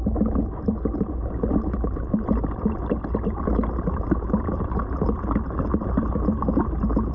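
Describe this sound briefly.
Steady gurgling and rushing of aquarium water, heard through a camera submerged in the tank.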